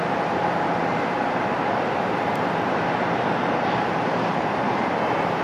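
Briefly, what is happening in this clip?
Twin General Electric CF34-8E turbofans of an Embraer ERJ-175 at takeoff power on the takeoff roll, heard from afar as a steady rushing noise with a faint thin whine.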